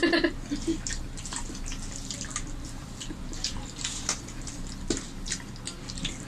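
Wet eating sounds of rice and curry being mixed by hand and chewed: scattered small clicks and squelches.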